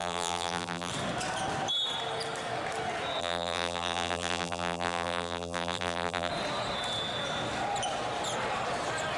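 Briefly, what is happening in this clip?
Echoing din of a large hall full of volleyball courts: many overlapping voices talking and calling out, with sharp ball hits now and then and short high squeaks of court shoes.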